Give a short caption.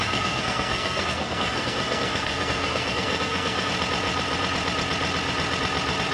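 Portable electric air compressor cutting in suddenly and running steadily, its pump building tank pressure.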